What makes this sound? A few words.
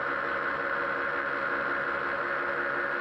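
paramotor engine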